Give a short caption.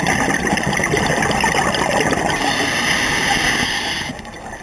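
Scuba diver breathing through a regulator underwater.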